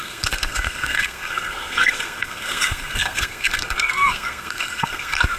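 Knocks and water sloshing against a hand-held action camera in shallow water, with a louder cluster of knocks near the end. Short faint distant cries sound over a steady background hiss.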